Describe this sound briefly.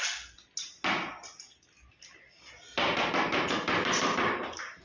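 Close-up eating sounds of people eating rice and katla fish head with their hands: chewing and smacking in irregular bursts.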